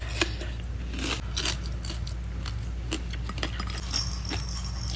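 A person chewing a mouthful of crispy Mings Bings, a large spring-roll-like wrap, with irregular crisp crunches. A steady low hum runs underneath.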